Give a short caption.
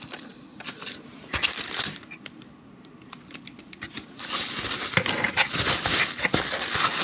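Tissue paper rustling and crinkling as it is folded back from a box.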